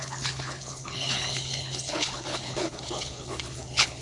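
Young Irish Wolfhound panting after a run, over a steady low hum, with a single sharp click about four seconds in.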